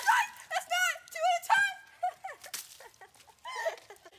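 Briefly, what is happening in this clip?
Teenage girls shrieking and laughing as really cold water is dumped from cups onto one of them.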